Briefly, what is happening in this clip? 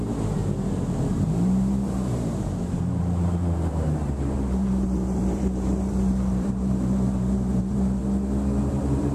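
Airboat engine and rear propeller running.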